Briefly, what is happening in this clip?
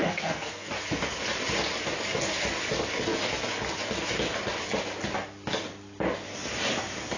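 Spatula stirring and scraping wet cake batter of creamed butter, sugar and eggs around a plastic mixing bowl. The scraping is steady.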